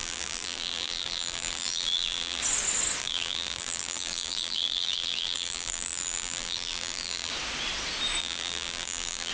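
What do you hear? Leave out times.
Small songbirds chirping and trilling: many short, high calls overlapping throughout, with a few rapid trills, over a faint steady hiss.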